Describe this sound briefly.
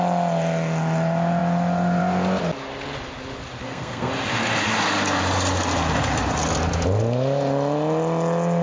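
Rally cars on a gravel stage driving past one after another, about four passes in all. Each engine revs up and falls back at every gear change. The last car is a Volvo 240-series two-door.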